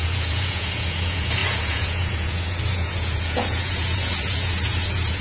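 Chopped onion, capsicum and green chillies sizzling in hot oil in a frying pan, stirred with a silicone spatula. About one and a half seconds in, a spoonful of soy sauce goes into the hot pan and the sizzle grows louder. A steady low hum runs underneath.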